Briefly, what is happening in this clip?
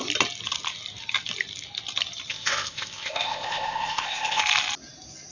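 Fish pieces frying in hot oil in a wok over a wood fire.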